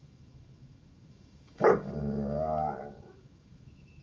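Pit bull giving one sharp bark about two seconds in, running straight into a drawn-out, wavering vocal sound of about a second.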